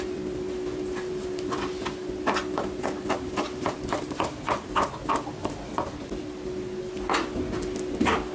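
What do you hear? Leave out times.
Kitchen knife cutting boiled potatoes on a plastic cutting board: irregular knocks of the blade on the board, in quick runs of several strokes with short pauses between. A faint steady hum lies underneath.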